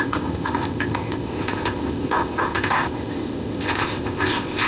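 Irregular small clicks and knocks of plastic and metal parts as a ring light's mount is worked onto the top of its light-stand pole, with a few sharper knocks around the middle.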